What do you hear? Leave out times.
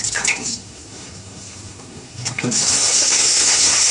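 Water running into a stainless-steel sink as red lentils are rinsed in a saucepan.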